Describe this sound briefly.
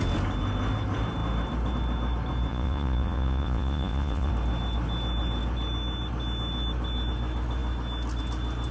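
School bus diesel engine cold-started.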